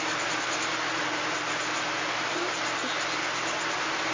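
Red colouring scribbled back and forth on paper: a fast, scratchy rubbing of several strokes a second.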